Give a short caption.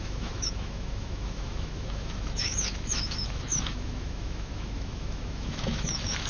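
Gerbils squeaking.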